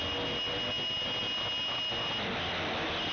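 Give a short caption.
A line of motorcycles riding slowly past, their engines revving up and down. A loud, steady high tone sounds over them for long stretches, breaking off briefly a few times.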